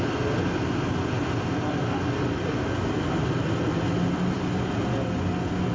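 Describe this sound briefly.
Rubber-tyred automated people-mover train running through a tunnel, heard from inside the car: a steady rumble of tyres and drive.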